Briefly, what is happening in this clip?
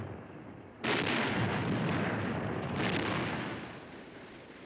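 Artillery fire from howitzers.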